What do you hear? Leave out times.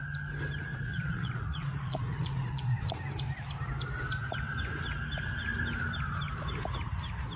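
Alpacas calling.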